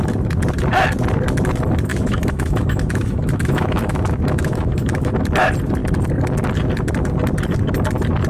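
Water-buffalo-drawn wooden cart on the move: a steady low rumble with the clatter of the cart and the animal's hooves. A short high-pitched sound cuts through about a second in, and again about five and a half seconds in.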